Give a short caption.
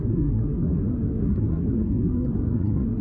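Cabin noise of a Boeing 737 MAX 8 with CFM LEAP-1B engines slowing on its landing rollout along a wet runway.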